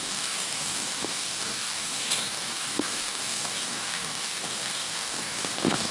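Steady, even hiss of spattering water, with a single sharp click about two and a half seconds in and a few quick knocks near the end.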